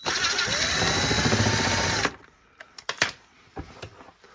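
Cordless impact drill running for about two seconds as it backs out a 7 mm screw from a car door panel. Its motor pitch rises as it spins up, then it stops abruptly. A few light clicks of the tool and screw follow.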